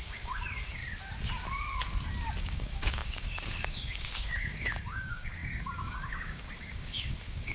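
Forest birds calling with short whistled chirps and trills throughout, over a steady high-pitched insect drone. A low rumble runs underneath.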